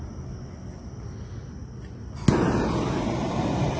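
A firework fuse is lit about two and a half seconds in: a sharp snap, then a steady sparking hiss as the fuse burns down on top of a mortar tube.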